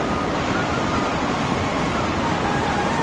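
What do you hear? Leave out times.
Rushing mountain river: a steady roar of fast water running over rocks.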